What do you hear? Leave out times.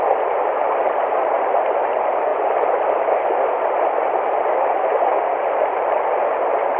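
Shallow stream running steadily over rocks: an even, unbroken rush of water.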